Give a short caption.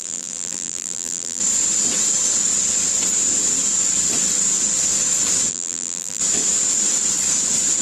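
Horizontal flow-pack wrapping machine running.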